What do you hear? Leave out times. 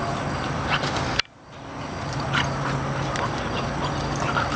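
Two American Bulldogs play-wrestling, with scuffling and short dog vocal noises.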